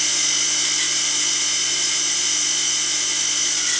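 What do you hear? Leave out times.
Brushless motor spinning a 3D-printed Magnus propeller through a bevel-gear drive.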